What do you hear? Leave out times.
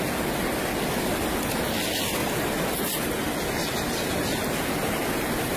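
Shallow river running fast over stones in a riffle, a steady rushing of water.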